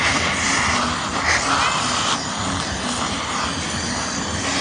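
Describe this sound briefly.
Handheld gas torch burning with a steady hiss as it is held to charcoal in a small folding grill to light it.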